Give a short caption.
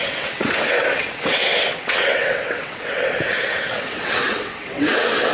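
Footsteps scuffing and crunching across a gritty, debris-strewn concrete floor, in a series of soft noisy bursts, with breathing close to the microphone.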